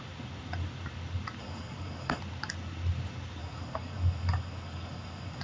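Stylus tapping on a tablet screen while handwriting: scattered faint clicks, with one sharp click a little over two seconds in, over a faint low hum.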